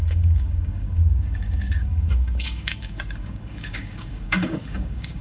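Desoldering wick pressed by a soldering iron onto circuit-board pads, drawing solder out of the jack's holes: scattered faint crackles and small scrapes over a low steady hum.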